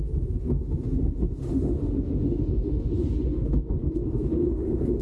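Steady low rumble of wind buffeting the microphone on a moving bicycle, with a few faint clicks.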